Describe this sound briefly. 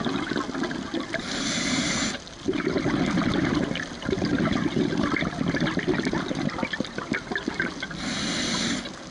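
Scuba diver breathing through a regulator underwater.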